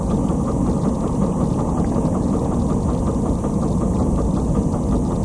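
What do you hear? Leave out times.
Tow truck's engine idling steadily, a low even rumble heard from inside the cab.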